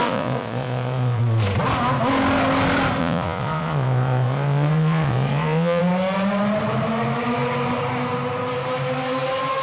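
BMW racing car engine dropping in pitch as the car slows. A rough, noisy stretch follows about a second in, then the engine climbs steadily in pitch as the car accelerates again.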